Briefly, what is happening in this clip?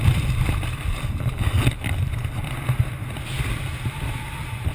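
Loud, steady wind rush on a helmet camera during wingsuit flight.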